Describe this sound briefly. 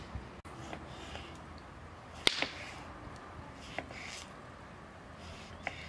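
A few scattered sharp clicks and knocks.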